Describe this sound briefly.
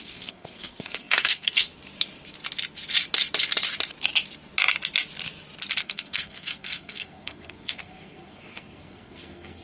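Small metal panel-mount buttons, nuts and connectors being handled and fitted into a drilled plastic panel: scattered clicks and clinks of metal parts against plastic and the bench.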